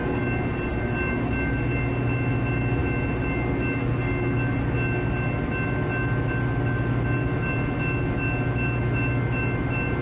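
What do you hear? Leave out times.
Metra diesel commuter train idling at the platform.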